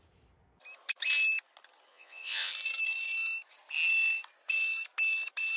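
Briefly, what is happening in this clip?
Cordless DeWalt oscillating multi-tool cutting through a cardboard template, running in a string of short bursts with a high, steady whine.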